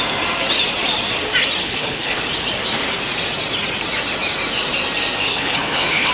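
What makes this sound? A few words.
whistling duck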